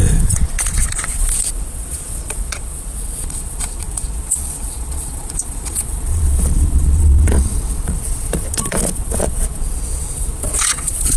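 Small metallic clinks and sharp clicks of spanners and fittings being worked at a motorcycle's tyre valve. A low rumble swells and fades partway through.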